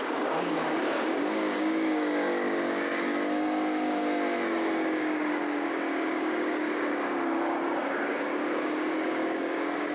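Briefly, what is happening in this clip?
Yamaha TW125's single-cylinder four-stroke engine running under way, its note rising and falling as the revs change.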